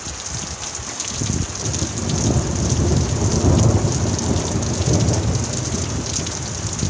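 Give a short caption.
Heavy thunderstorm downpour: a steady hiss of heavy rain with water running and dripping off the roof edge, overlaid by several long rolling rumbles of thunder that swell and fade.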